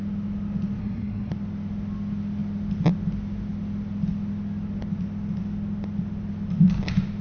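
Scattered clicks of a computer mouse and keyboard while working at a computer, two of them sharper about two and a half and six and a half seconds in, over a steady low electrical hum.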